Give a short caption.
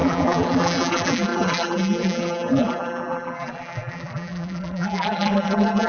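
Rally cars driven hard past the spectators one after another, their engines revving up and dropping away again and again through lift-offs and gear changes.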